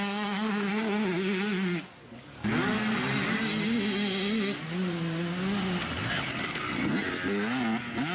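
Enduro dirt-bike engines revving up and down as riders race past on a dirt track. There is a brief break about one and a half seconds in.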